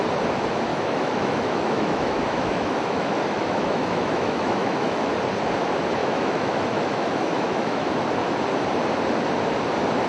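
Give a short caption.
Rushing creek water, a steady, even wash of sound with no rise or fall.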